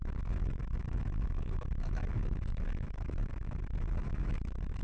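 Steady, loud rumble of a moving Suzuki car heard from inside the cabin: road and engine noise while driving on the highway.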